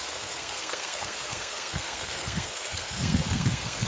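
Shallow creek running over stones and small riffles with a steady rippling rush. Low rumbles on the microphone come and go, strongest about three seconds in.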